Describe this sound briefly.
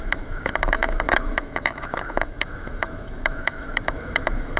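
Mountain bike riding down a dirt trail: a steady rush of tyre and trail noise, broken by many sharp, irregular clacks and rattles as the bike jolts over bumps.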